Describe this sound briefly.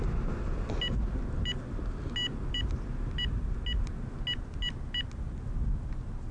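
Cell phone keypad beeping as a number is dialled: about ten short, identical key beeps at an uneven pace, over a low steady background rumble.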